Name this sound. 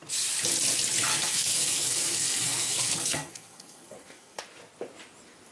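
water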